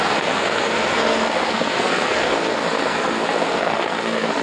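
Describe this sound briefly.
Mil Mi-17 helicopter hovering low over water, its turbines and rotor running steadily. A fast, even rotor chop sits over a faint high turbine whine, mixed with the hiss of the downwash spraying the river surface.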